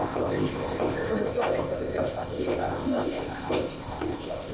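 Meat and vegetables sizzling in a large shallow pan on a tabletop burner as two spatulas, one wooden and one plastic, toss and scrape them. Sharp scrapes against the pan come roughly every half second to second over the steady sizzle.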